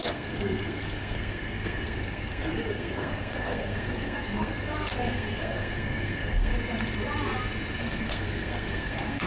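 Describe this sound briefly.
Small metallic clicks and taps of a folding multi-tool's hex key and a steel brake cable being handled at a bicycle brake's cable-clamp bolt while the brake is adjusted. The clicks are scattered and irregular, over a steady low hum.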